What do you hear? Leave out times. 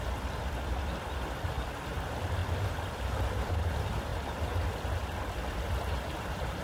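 Shallow creek water running over a small rocky riffle, a steady rushing babble, with a low rumble underneath.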